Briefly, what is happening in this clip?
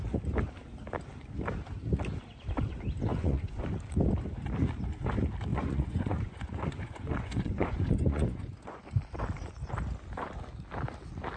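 Footsteps crunching on a rocky gravel trail, with trekking-pole tips clicking on the stones in an irregular walking rhythm.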